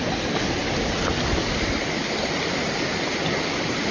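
A wok of chicken curry simmering over a wood fire: a steady bubbling hiss, with one faint crackle about a second in.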